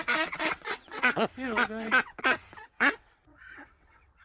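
Khaki Campbell hen ducks quacking, a quick run of short quacks with one longer drawn-out quack about two seconds in, then a lull and one more quack near the end.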